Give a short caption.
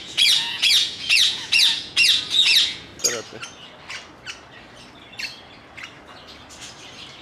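Parrots squawking.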